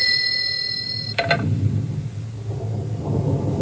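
An old rotary desk telephone ringing, a steady high-pitched ring, cuts off with a click about a second in. A low rumble then builds, heard through a television's speakers in a hall.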